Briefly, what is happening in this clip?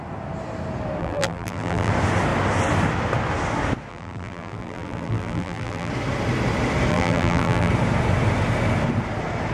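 Steady motor-vehicle noise, like traffic or a running car, building gradually, with sudden changes in level at several edits.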